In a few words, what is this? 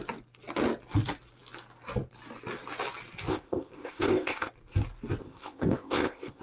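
packing wrap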